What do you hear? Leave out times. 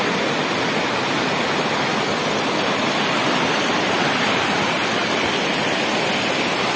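Fast, muddy stream rushing over rocks in white-water rapids, a steady dense rush of water.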